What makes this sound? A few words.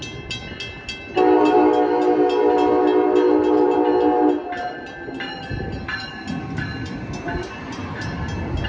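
train horn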